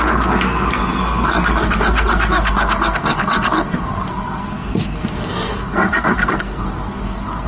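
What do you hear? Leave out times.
A coin scratching the latex coating off a paper scratch card in quick back-and-forth strokes. It comes in several bursts broken by short pauses, with a single sharp click in one pause.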